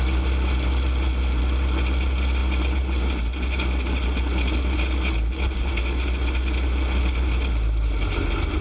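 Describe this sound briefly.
Go-kart engine running at low speed, heard from a camera mounted on the kart, with a heavy low rumble throughout.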